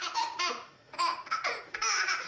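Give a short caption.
Baby laughing: two runs of rapid, high-pitched laughter.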